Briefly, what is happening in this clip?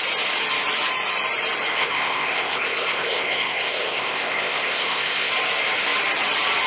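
A carpet-cleaning vacuum machine's motor running with a steady whine, while a hand brush scrubs the rug with a scratchy rubbing sound.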